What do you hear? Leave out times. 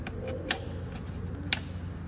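Pliers working a hose clamp on the engine.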